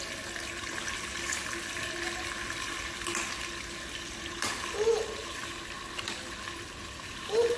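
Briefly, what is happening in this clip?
Fuel poured from a plastic jerrycan through a funnel into the tank of a Senci 6 kVA inverter generator.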